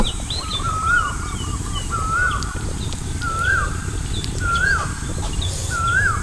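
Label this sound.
bird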